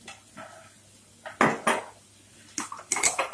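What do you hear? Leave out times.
A steel spoon clinking against a glass bowl while soy sauce is measured and tipped into cornflour.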